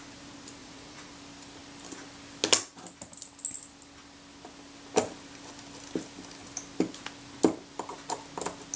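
Tweezers and small metal parts clicking and tapping against the top-plate film-advance mechanism of a Kodak Retina IIIC camera while a shim washer is fitted: a few separate sharp clicks, the loudest about two and a half and four and a half seconds in, over a faint steady hum.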